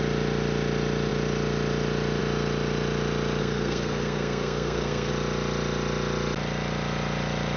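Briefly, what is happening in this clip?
Tanabe H-74 two-stage reciprocating marine air compressor running steadily under load, with both stage pressure gauges up, a loud continuous mechanical pounding hum.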